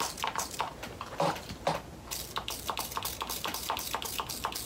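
Light clicks and taps of makeup products and containers being picked up and moved about, a scatter of small knocks.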